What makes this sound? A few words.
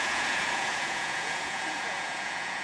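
train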